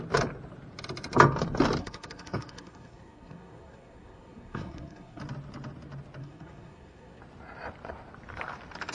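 Clicks and rattles from a truck camper's entry door and its screen-door slide panel being handled, busiest in the first two seconds. After a quiet stretch there is one sharp knock near the end.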